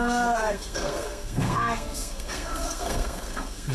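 A drawn-out vocal hesitation, a voice holding an "ummm", in the first second, then a brief low murmur about halfway through, over a steady low room hum.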